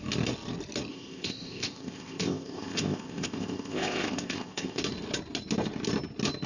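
Two Beyblade spinning tops running in a clear plastic stadium, whirring and clacking against each other in irregular sharp hits, several a second, with some of the loudest hits near the end.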